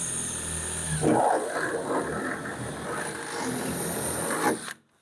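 Cordless drill boring a starter hole through the sheet-metal panel of a van's rear door, motor whining steadily under load. It stops abruptly about four and a half seconds in.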